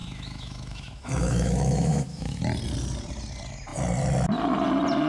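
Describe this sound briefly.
Tiger growling and roaring in bursts, with small birds chirping in the quieter stretches between.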